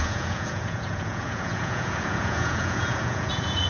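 Steady engine and road rumble from inside a moving vehicle in traffic, with a brief high-pitched tone about three and a half seconds in.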